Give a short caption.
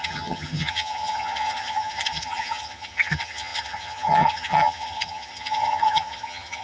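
Underwater water sounds.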